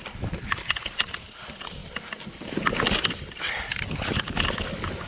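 Mountain bike riding fast down a dirt trail covered in dry leaves: tyres rolling and crackling over the leaves and ground, with many quick clicks and knocks as the bike rattles over bumps, loudest in the middle.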